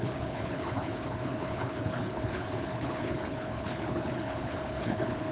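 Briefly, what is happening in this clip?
Clicks and knocks of an MFJ-259 SWR analyzer being handled and a coax connector being fitted to its top socket, over a steady hum that holds one tone.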